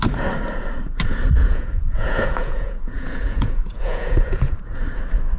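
A person breathing hard, in long audible breaths every second or two, with a few sharp clicks between them.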